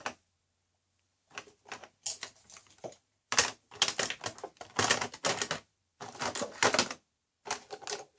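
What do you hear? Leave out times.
Handling noise.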